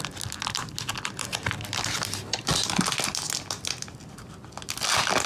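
Foil booster-pack wrapper being torn open by hand, crinkling loudly close to the microphone in dense crackles. It goes quieter for about a second about three and a half seconds in, then a louder burst of crinkling comes near the end.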